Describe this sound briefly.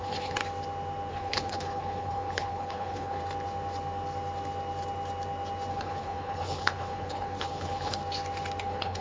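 Scattered light crinkles and clicks of plastic dog-treat stick pouches being handled and squeezed out.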